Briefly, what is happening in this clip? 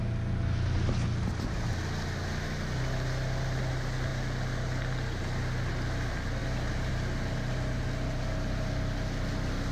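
A side-by-side utility vehicle's engine running under way, its pitch shifting a few times with speed, with tyres splashing through muddy water and the chassis rattling over rough ground.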